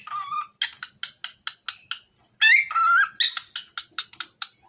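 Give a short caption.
Pet cockatiel singing and whistling.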